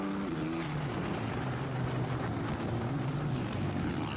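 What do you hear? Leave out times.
Motocross bike engines revving, the pitch sweeping up and down again and again over a steady drone.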